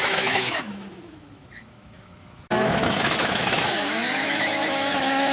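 A loud rushing hiss that dies away over about two seconds. Then two drag-racing street cars, one a Nissan Cefiro A31 with all-wheel drive, rev hard at the start line and launch, their engines climbing steadily in pitch as they accelerate down the strip.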